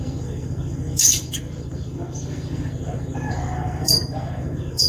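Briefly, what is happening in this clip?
Caged lovebirds giving short, shrill chirps.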